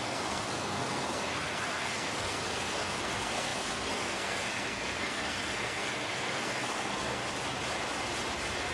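Steady rush of rough, churning sea water along a ship's hull, with a low steady hum underneath.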